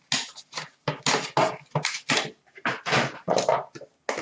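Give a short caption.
Cardboard trading-card box and its packs being torn open and handled by hand: irregular bursts of tearing cardboard and crinkling wrappers, with short pauses between.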